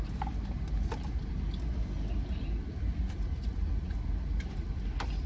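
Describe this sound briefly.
Steady low rumble of a car, heard from inside the cabin, with scattered small clicks and crunches of someone eating a salad.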